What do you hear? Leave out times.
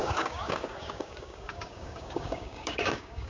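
Urethane skateboard wheels rolling over concrete skatepark surfaces, the rolling noise swelling and easing as the rider carves. Sharp clacks of the board hitting the concrete come through it again and again.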